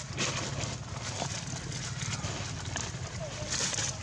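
Macaques shifting over dry leaves and rock: scattered light rustles and knocks over a steady low hum, with a few brief squeaks about a second and a half, three seconds and three and a half seconds in.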